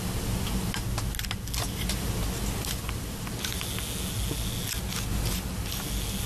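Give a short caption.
Steady low rumble with a few sharp clicks scattered over it.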